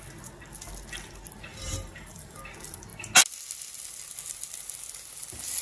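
Wet cooked noodles are handled in a metal colander, with small wet clicks and water dripping. About three seconds in there is one sharp, loud click. After it comes a faint sizzle from a pan of eggs cooking in onion-cabbage masala, growing a little near the end.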